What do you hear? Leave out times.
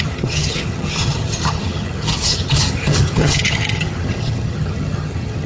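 Metal spoon scraping and knocking against a ceramic bowl while stirring a thick, sticky mix of melted gummy bears and cornstarch.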